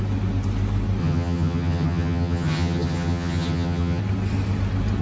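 Steady low hum of room background noise, with a few faint light handling sounds around the middle.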